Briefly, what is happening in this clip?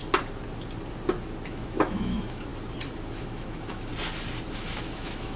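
Sparse light clicks of cutlery against plates and bowls during a meal, four or so.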